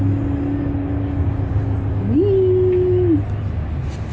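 A long held, voice-like hum at one pitch over a steady low drone. About two seconds in, the voice glides up to a higher note, holds it for about a second and drops away.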